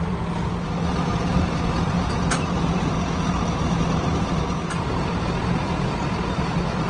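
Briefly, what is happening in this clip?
Metal lathe running, with a steady motor and gearbox hum, while a cutting tool works a spinning iron bar.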